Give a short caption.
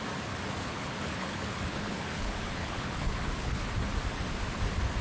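Waterfall: a steady, even rush of falling water.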